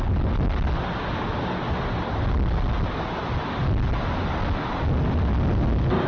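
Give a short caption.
Wind buffeting the microphone outdoors: a steady low rumble with hiss that swells and eases, with no clear single event.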